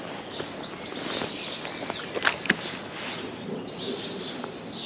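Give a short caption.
Outdoor waterside ambience with small birds chirping, and a few sharp clicks scattered through it.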